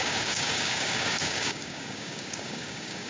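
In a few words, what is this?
rain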